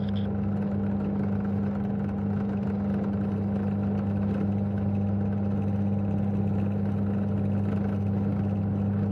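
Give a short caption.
Pedestal drill motor running with a steady low hum as it spins a motorbike exhaust valve.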